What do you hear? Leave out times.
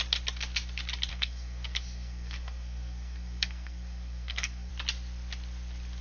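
Typing on a computer keyboard in short bursts of rapid key clicks with pauses between them, over a steady low hum.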